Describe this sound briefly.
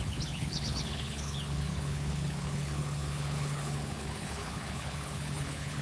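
Street traffic: a steady low engine hum from cars on the road.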